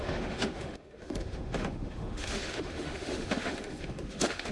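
Wind buffeting the microphone aboard a fishing boat, with a few sharp knocks and clatter on deck, the loudest near the end.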